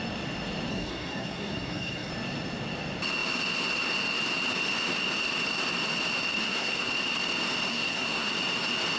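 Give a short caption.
Saab JAS 39 Gripen fighter jet idling on the ground: a steady high turbine whine with several steady tones over a hiss.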